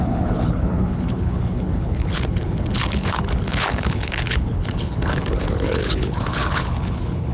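A foil trading-card pack being torn open and crinkled by hand, in a run of sharp crackles through the middle, over a steady low background rumble.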